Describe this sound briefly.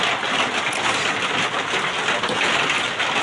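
Steady hissing background noise, with a few light clicks of cutlery and dishes at a meal.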